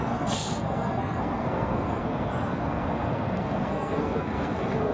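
Steady low rumble of outdoor city ambience, with distant traffic, and a brief hiss about half a second in.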